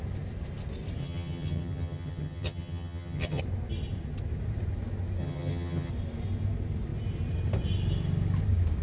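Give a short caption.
Steady low rumble of street traffic, with a few sharp clinks of metal spoons and utensils against bowls.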